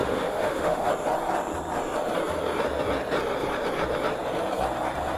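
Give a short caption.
Handheld butane torch flame running with a steady hiss as it is swept over wet epoxy resin to pop surface bubbles.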